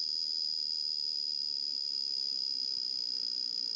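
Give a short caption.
Vintage Sekonda alarm wristwatch's alarm going off, showing it works.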